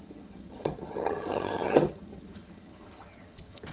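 Metal telescoping whip antenna being pulled out to full length. A click, then about a second of sections sliding with a scraping rasp, ending in a sharp click as the last section stops at full extension. A few lighter clicks follow.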